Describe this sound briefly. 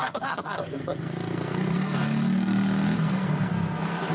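BBR 110cc single-cylinder pit bike engine revving under way.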